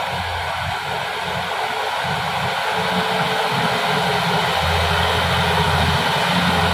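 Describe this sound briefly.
Hino 500 FM 260 JD dump truck's six-cylinder diesel engine pulling steadily up a slick mud climb. It grows steadily louder as the truck comes close and passes by.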